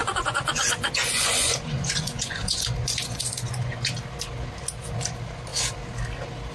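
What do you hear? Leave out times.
Small scattered clicks and crackles of eating: a balut's eggshell being peeled and fingers working food over a foil tray, over a low steady hum.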